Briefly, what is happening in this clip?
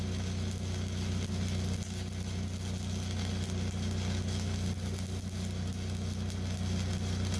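Stick-welding arc from a 5/32 E6010 (P5) electrode crackling steadily as it burns a root pass into rusty steel, over a steady low hum.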